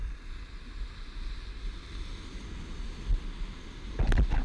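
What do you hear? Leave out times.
Wind buffeting the microphone over surf washing against jetty rocks.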